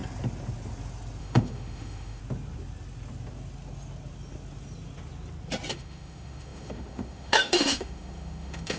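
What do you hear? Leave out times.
A block of ice pushed by hand back and forth over the blade of a wooden ice-shaving box, scraping off shaved ice in quick rasping strokes.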